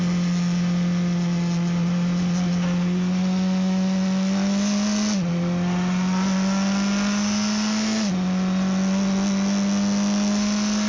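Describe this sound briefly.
Wolf GB08 sports prototype race car engine heard onboard at full racing speed.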